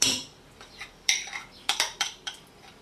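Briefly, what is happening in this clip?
A spoon scraping pork lard out of a tub into a stainless steel pot.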